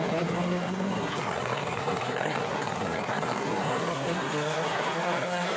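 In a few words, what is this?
race car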